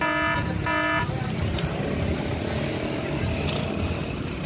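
A horn sounds three short toots in quick succession, each about a third of a second, then gives way to a steady rumble of wind and road noise.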